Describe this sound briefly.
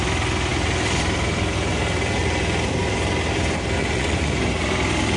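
Steady low rumble of a running motor vehicle.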